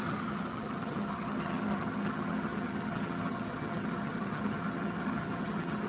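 Steady hum of a small electric fan or motor running: one strong low tone and a fainter higher tone over a light whir.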